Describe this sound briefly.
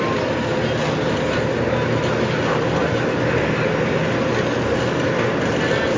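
Steady drone inside the passenger cabin of an Austal-built, KaMeWa water-jet high-speed ferry running at full sailing speed: engines and water jets with a low hum and a higher steady tone over a rush of water and hull noise.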